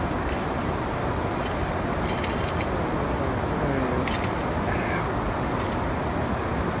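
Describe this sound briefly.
Light clicks and metallic jingling of fishing tackle being handled, scattered over a steady background hiss.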